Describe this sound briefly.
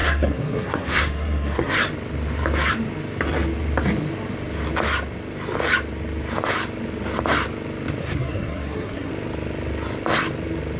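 Kitchen knife slicing a white radish (daikon) on a wooden cutting board.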